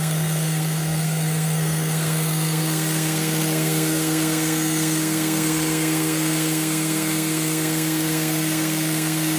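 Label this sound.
sawmill engine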